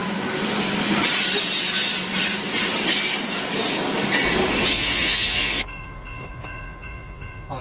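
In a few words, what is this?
freight train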